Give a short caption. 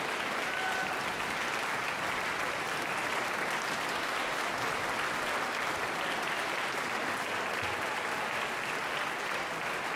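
Large audience applauding steadily through the performers' curtain-call bows, easing off slightly.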